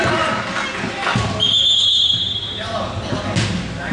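A referee's whistle blown once, a steady shrill tone of a little over a second, about one and a half seconds in, over shouting voices echoing in a sports hall. Near the end comes a single sharp thud of the ball being struck.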